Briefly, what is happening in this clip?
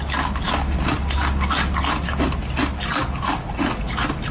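Ice crunching and crackling: a dense, irregular run of sharp clicks and cracks.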